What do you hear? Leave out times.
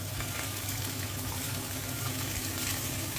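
Octopus tentacles frying in hot oil in a pan.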